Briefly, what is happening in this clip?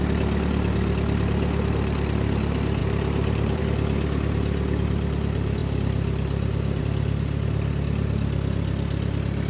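Ford 8N's four-cylinder flathead engine running steadily as the tractor drives off at low speed.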